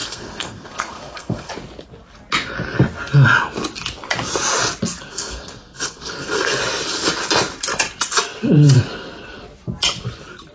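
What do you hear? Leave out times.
Dungeness crab shell cracking and crunching, with chewing and sucking close to the microphone.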